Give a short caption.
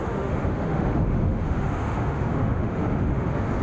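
Steady wind noise buffeting the camera microphone while riding a bicycle along a road.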